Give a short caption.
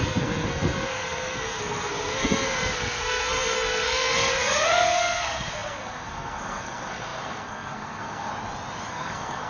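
Eachine Q200 quadcopter's DYS 1306 3100kv brushless motors and 4-inch propellers whining in flight on a 3S battery.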